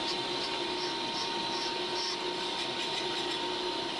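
FMC bench brake lathe running with a brake rotor spinning on its arbor: a steady hum with a constant whine, and faint regular ticking about two or three times a second in the first half.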